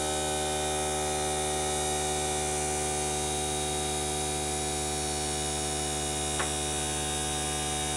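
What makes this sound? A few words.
air compressor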